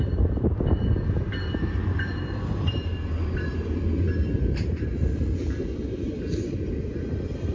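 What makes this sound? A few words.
passenger train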